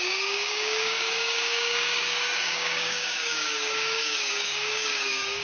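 A handheld power tool grinding down rough concrete and old floor adhesive. Its motor whine rises as it spins up, then holds steady under a loud, hissing grind, and it cuts off near the end.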